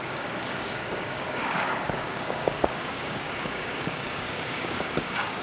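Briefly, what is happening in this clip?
Steady outdoor hiss with a few scattered light clicks.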